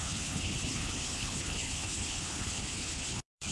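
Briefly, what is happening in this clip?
Large waterfall in heavy flow: a loud, steady rush of water plunging off a high cliff onto rocks.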